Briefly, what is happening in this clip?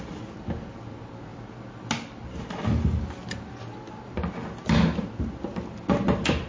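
Handling noise from a perfboard circuit board and its wires being picked up, turned over and set on a wooden table: scattered clicks and knocks.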